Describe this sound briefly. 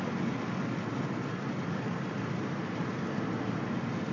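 Steady rumble of road and engine noise inside a moving car's cabin, even throughout.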